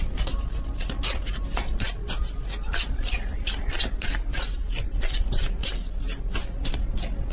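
A deck of tarot cards being shuffled by hand close to the microphone: a rapid, irregular run of card clicks and slaps, several a second.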